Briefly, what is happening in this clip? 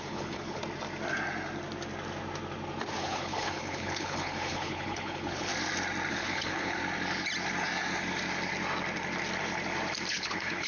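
A vehicle engine idling steadily.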